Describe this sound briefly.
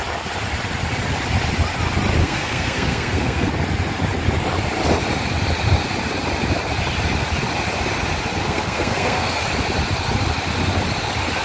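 Sea surf breaking and washing over a boulder seawall, a steady rushing wash, with wind buffeting the microphone.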